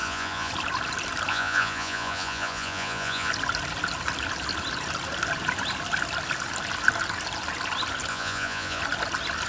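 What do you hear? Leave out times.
Small forest stream running over stones: a steady trickling with many tiny splashes, even throughout.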